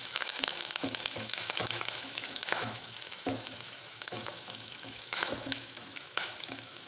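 Sliced onions and curry leaves sizzling in hot oil in a pan, stirred with a spatula that scrapes and knocks against the pan at irregular intervals.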